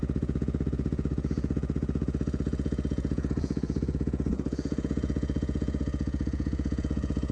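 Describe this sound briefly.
Dirt bike engine running steadily at low revs.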